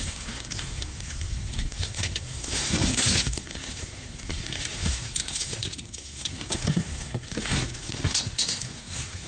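A landing net being hauled up from the water at the side of a fishing boat, with a loud rush of water about two and a half seconds in, followed by scattered clicks, knocks and clinks of gear against the boat, over a steady low rumble of wind and water.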